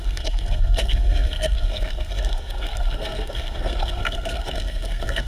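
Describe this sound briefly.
Underwater sound picked up by a camera in a waterproof housing while snorkelling: muffled water sloshing and a low rumble.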